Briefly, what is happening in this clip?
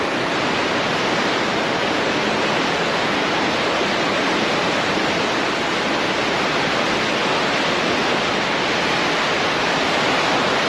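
The Androscoggin River rushing below Great Falls, its high, muddy water churning around a concrete bridge pier, a loud steady roar of water.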